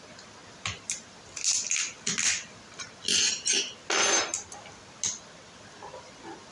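Small clicks and scrapes of hands handling an opened Oukitel WP6 rugged phone's plastic and metal parts, the loudest a longer scrape about three and a half seconds in.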